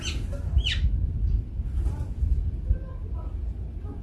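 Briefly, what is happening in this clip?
Small birds calling at a backyard feeder.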